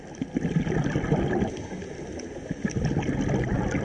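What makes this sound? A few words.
scuba bubbles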